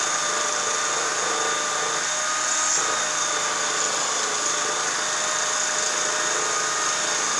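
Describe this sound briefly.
Electric motor of a homemade metal forming machine running steadily with a high whine while a copper leaf blank is pressed against its spinning wheel.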